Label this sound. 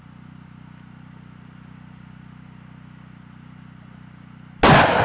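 pistol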